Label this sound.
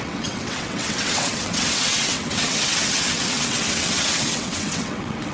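plastic bag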